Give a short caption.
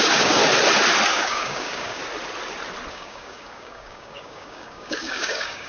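Small sea waves washing in over rocks in shallow water.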